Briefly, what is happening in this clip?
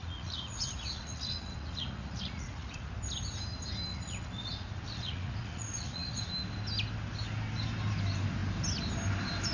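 Small birds chirping, with many short, high, falling calls overlapping.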